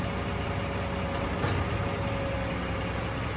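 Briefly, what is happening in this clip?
Heavy diesel engine of a container reach stacker running steadily at close range.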